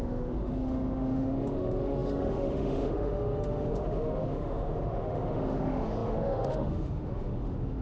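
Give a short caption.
In-cabin sound of a 2022 BMW M3 Competition's twin-turbo 3.0-litre straight-six under hard acceleration on track.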